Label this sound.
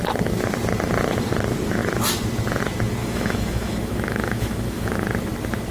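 cat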